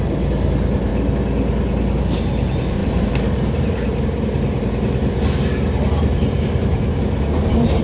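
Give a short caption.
Heuliez GX127 bus heard from inside the cabin, engine and road noise running steadily.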